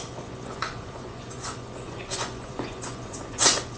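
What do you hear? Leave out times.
Close-miked eating.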